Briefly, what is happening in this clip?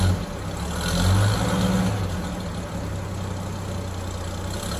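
1952 Chevrolet pickup truck engine on a cold start, catching and running.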